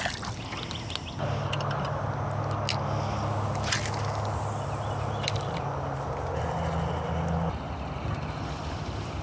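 Electric bow-mounted trolling motor running steadily with a low hum and water wash, starting about a second in and stopping near the end, with a few sharp clicks over it. A short burst of noise comes just at the start.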